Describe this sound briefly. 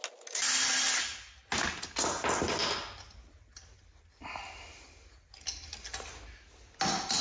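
Cordless drill with a socket spinning out the cylinder-head bolts of a 22 hp Briggs & Stratton twin-cylinder engine.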